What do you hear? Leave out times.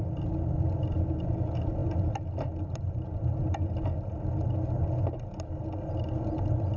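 Recumbent trike rolling along a rough, patched asphalt trail: steady rolling noise with frequent sharp clicks and rattles as it goes over the bumps.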